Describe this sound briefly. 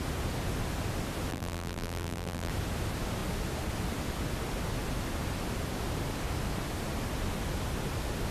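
Pink noise: a steady, even hiss spread across all pitches, with no change in level.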